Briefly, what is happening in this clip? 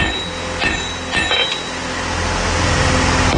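Hand hammer forging red-hot steel on an anvil, each strike ringing briefly.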